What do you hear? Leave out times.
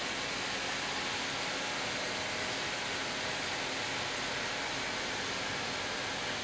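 Steady noise of sawmill machinery running, an even rush with a faint hum and no distinct strokes or cuts.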